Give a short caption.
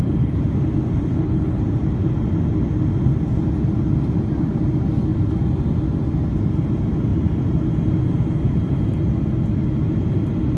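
Steady cabin noise of a Boeing 777-300 in flight, heard from a window seat beside the wing: an even, deep noise from the airflow and the Rolls-Royce Trent 800 engine, with faint steady whines above it.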